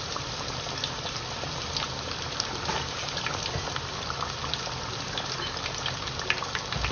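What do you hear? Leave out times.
Coated chicken breast frying in canola oil in a stainless steel skillet, just put into the hot oil: a steady sizzle with many small scattered pops.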